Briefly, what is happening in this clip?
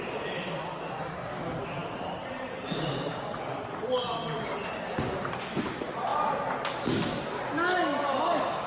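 Table tennis rally: a celluloid-type ping-pong ball clicking sharply off paddles and the table at irregular intervals, with people's voices in the background.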